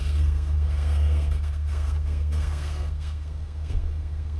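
Sharpie felt-tip marker drawing lines on paper, a soft scratchy stroke with each line, over a steady low hum.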